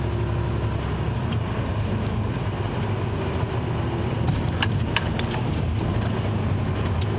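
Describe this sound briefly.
Mercedes Actros truck's diesel engine, heard from inside the cab, pulling away and accelerating.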